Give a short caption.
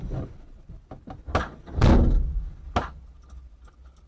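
About six sharp bangs at irregular intervals.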